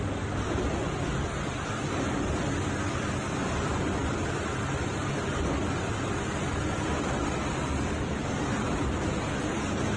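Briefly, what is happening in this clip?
Aluminum-metallized-film cardboard laminating and coating machine running: a loud, steady mechanical noise with a low hum underneath.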